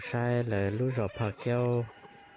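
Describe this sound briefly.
A man talking.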